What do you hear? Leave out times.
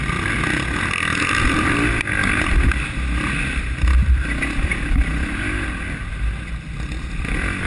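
Dirt bike engine heard from the rider's own bike, its revs rising and falling over and over as it is ridden along a rough trail.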